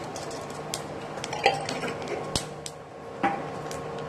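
Fennel seeds dropped into hot oil in a nonstick kadai, with scattered sharp pops and clicks, the loudest about three and a half seconds in, over a faint steady hum.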